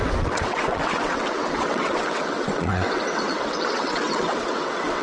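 River water flowing and rippling over a shallow stony run, with a few dull low thumps near the start and about three seconds in.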